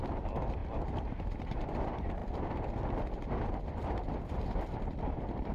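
Racehorses galloping on grass turf, heard close up from the rider's helmet camera: a fast, continuous run of hoofbeats.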